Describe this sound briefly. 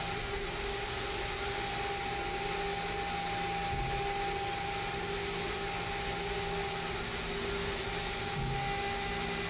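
CNC mill spindle running steadily at 24,000 rpm with a high, even whine as a 4 mm two-flute ball end mill takes a light parallel finishing pass in aluminium.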